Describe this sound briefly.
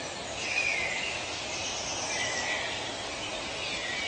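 Forest ambience: many birds calling in short chirps and falling whistles, overlapping one another, over a steady background hiss.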